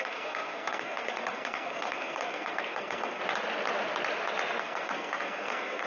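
Basketball spectators applauding, with close-by hand claps standing out sharply, several a second, over the clapping of the crowd.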